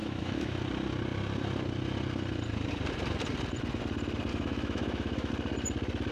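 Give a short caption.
Husqvarna FX350 dirt bike's single-cylinder four-stroke engine running at a changing throttle, rising and falling, with repeated knocks and clatter of rocks under the tyres and through the suspension.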